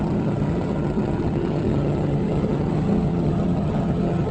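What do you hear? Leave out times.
Ruf CTR 'Yellow Bird' twin-turbo air-cooled flat-six under hard acceleration, heard from inside the cabin: the engine note climbs through the gears, dropping back at each upshift.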